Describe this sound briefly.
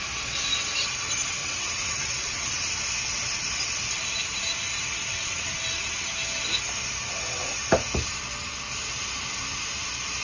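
Corded dental handpiece running steadily and grinding.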